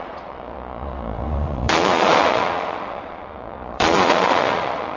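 Two gunshots about two seconds apart, one just before two seconds in and one about four seconds in, each followed by a long echoing decay.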